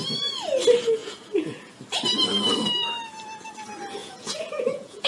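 Small flat-faced dog howling in long, drawn-out cries, each starting high and sliding down in pitch: a short one at the start, a longer one from about two seconds in that falls slowly, and another just at the end.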